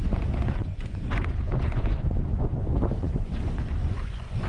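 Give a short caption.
Wind buffeting the camera microphone of a mountain biker riding fast down a dirt trail, a heavy steady rumble, with bike and trail rattle and a few sharp knocks over bumps.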